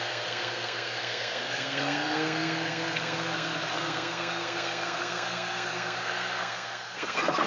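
A train's engine or traction motors humming steadily, then rising in pitch about one and a half seconds in as the train pulls away, in a recording sped up to double speed. Near the end it cuts suddenly to a much louder rushing noise.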